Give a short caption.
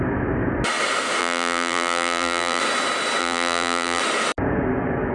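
Steady noise of a jet aircraft in flight, engine and rushing air together.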